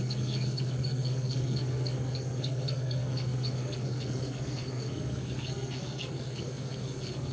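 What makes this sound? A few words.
birds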